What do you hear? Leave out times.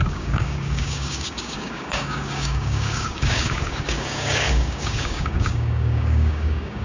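A cloth rag rubbing an oil finish into an oak board, with a few light clicks from a squeeze bottle.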